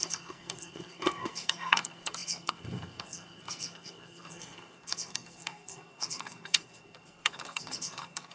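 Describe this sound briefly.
Rapid, uneven light clicking from the valve cover of an E-TEC II engine, the tick of a noisy hydraulic lifter.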